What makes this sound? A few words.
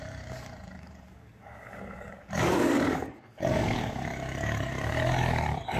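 tiger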